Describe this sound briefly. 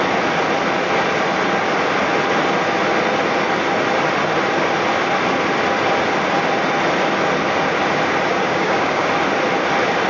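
Steady cockpit noise of an Airbus A320-214 taxiing with its CFM56 engines at idle: an even rush with a faint steady whine.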